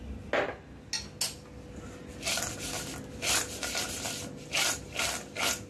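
Fried peanuts and crisp fried potato straws being tossed by hand in a stainless steel bowl, rattling and rustling against the steel with each shake, about two shakes a second through the second half. A sharp knock sounds about half a second in, before the shaking starts.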